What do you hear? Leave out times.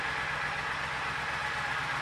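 Triumph Thunderbird parallel-twin engine idling steadily.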